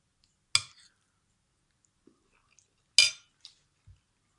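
A spoon clinking against a dish twice, about two and a half seconds apart, each strike ringing briefly.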